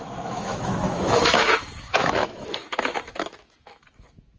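Skateboard wheels rolling over rough asphalt, growing louder for the first second and a half, then several sharp clacks as the board hits and scrapes along a concrete curb during a trick.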